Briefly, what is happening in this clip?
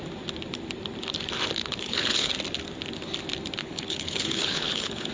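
Packaging crinkling and rustling as plastic-wrapped cloths in a cardboard shelf box are handled by hand, in three bursts.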